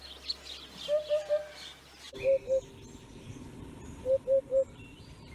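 Eurasian hoopoe calling: four short series of two or three low 'hoop' notes each, a second or two apart. Fainter high chirps of other birds sound behind it in the first half.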